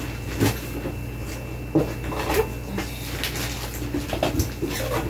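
Kimchi-making handling sounds: gloved hands rubbing chili seasoning into salted napa cabbage in a plastic basin and pulling cabbage from a plastic bag, with soft rustling and three short knocks. A low steady hum runs underneath.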